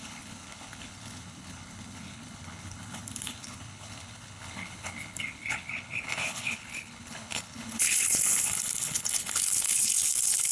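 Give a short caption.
Rohu fish pieces frying in hot oil in a metal kadai over a wood fire.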